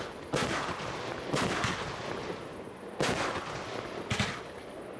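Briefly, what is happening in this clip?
Aerial fireworks from a firework battery firing shot after shot.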